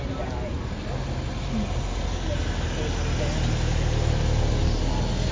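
Outdoor background sound: a steady low rumble with faint, distant voices.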